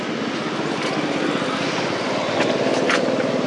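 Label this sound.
engine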